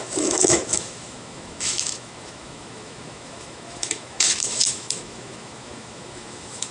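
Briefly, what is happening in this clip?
Small items being handled in and against a metal Altoids tin: scattered clicks, light taps and rattles in a few short clusters.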